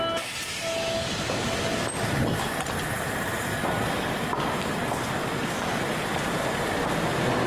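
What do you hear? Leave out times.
Loud, steady noise of an underground U-Bahn station, with a Berlin U-Bahn train standing at the platform.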